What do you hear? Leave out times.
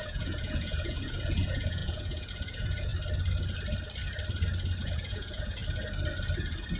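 Steady low rumble with faint higher droning tones from a large container ship's machinery as it passes close alongside.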